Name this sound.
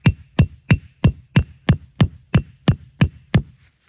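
wood striking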